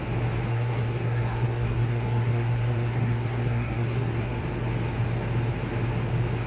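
Steady low mechanical hum with an even hiss underneath, unchanging throughout.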